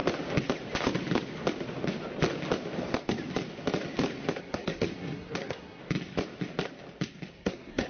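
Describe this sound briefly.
Aerial fireworks bursting in rapid succession.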